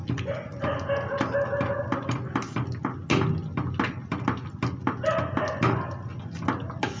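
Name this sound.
spoon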